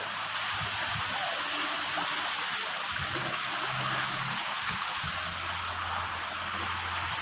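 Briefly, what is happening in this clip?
Steady rush of running water from pool water features, with a child splashing in the pool.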